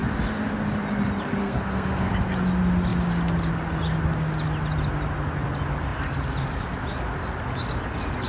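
Riverside ambience: a steady hiss of rippling water, with frequent short high bird chirps. A low hum slowly drops in pitch between about a half and six and a half seconds in.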